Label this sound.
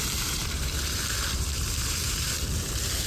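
fountain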